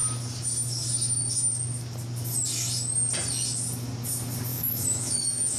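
Hand truck loaded with a washing machine being wheeled and tilted: high thin squeaks and a few clattering knocks over a steady low hum.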